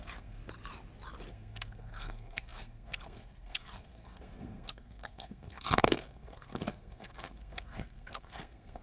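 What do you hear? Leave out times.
Refrozen crushed ice being bitten and chewed right at an earbud microphone: irregular sharp crunches and crackles.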